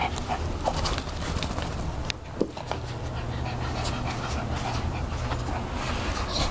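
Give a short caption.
Small dog panting, with scratchy scuffing of fur against carpet as she rolls and rubs her back on the floor.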